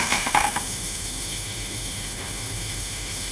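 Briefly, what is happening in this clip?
Yellowtail fillets frying in foaming butter in a frying pan: a steady sizzle.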